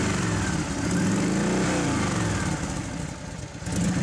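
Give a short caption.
Harley-Davidson Road King V-twin engine running through Supertrapp aftermarket mufflers.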